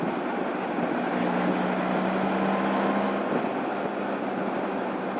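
Honda ST1100 motorcycle cruising at freeway speed: a steady rush of wind and road noise with the engine's drone beneath, its low hum strengthening between about one and a half and three and a half seconds in.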